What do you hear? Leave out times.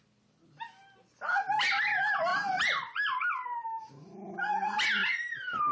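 Schnauzer puppy howling, "singing", in repeated bouts of long wavering howls broken by short yips, with a person's howling voice joining in.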